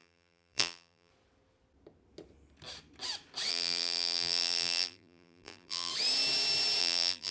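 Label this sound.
cordless drill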